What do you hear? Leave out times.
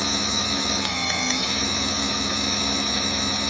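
Quadcopter's four Suppo 2212 1200kv brushless outrunner motors spinning 8x4.5 propellers in flight, heard through a camera fixed directly to the frame: a steady motor drone.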